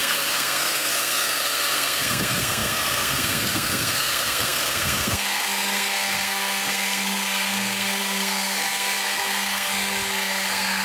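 Handheld electric power tool running steadily while sanding wood; the sound changes abruptly about five and a half seconds in.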